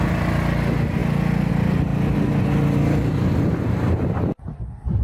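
Walk-behind snowblower's small petrol engine running steadily and loudly, then cut off abruptly near the end, leaving a much quieter rush.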